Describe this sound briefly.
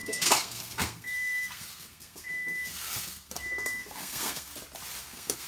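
A toy poodle running on a wood-look hard floor, its paws pattering and its claws clicking in scattered taps and knocks.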